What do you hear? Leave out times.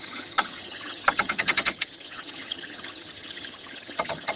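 Muddy pond water splashing and trickling around a person wading and working in it, with frequent short knocks and clicks of bamboo slats being handled.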